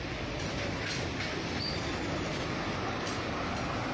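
A car driving along a street toward the listener, its engine and tyres making a steady rumbling noise over street ambience, with a couple of faint clicks a little over a second in.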